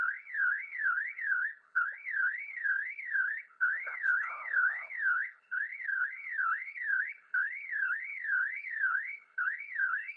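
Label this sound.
whistling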